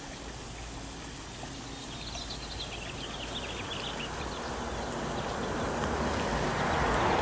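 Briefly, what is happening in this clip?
Lawn sprinklers spraying and water running over the sidewalk.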